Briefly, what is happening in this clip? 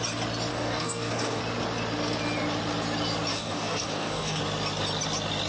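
Diesel engine of heavy earthmoving machinery running steadily under load, with irregular knocks and scraping over it.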